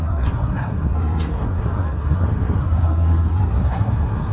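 Wind rumbling on the microphone throughout, with a couple of faint clicks early on. A duck or goose on the water gives a short call about three and a half seconds in.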